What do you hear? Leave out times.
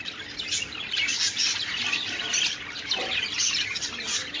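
A flock of budgerigars chattering.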